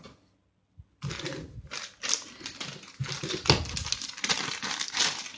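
Packaging being handled by hand: after a faint click or two, a dense run of crinkling, rustling and clicking that lasts about four and a half seconds.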